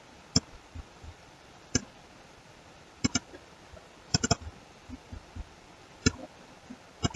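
Sharp clicks of a computer mouse and keyboard, about ten in all, some in quick pairs and one quick run of three, over near silence.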